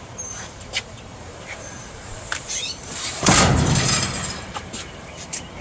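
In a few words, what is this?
compartment door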